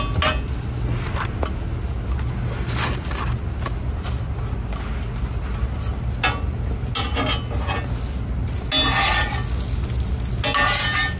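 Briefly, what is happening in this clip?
Food frying on a street-toast griddle, with a metal spatula scraping and tapping the hot plate in sharp clicks scattered throughout. A steady low hum sits underneath.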